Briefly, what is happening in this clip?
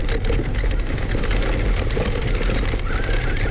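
Traxxas Stampede RC monster truck driving fast over gravel, heard from a camera mounted on the truck.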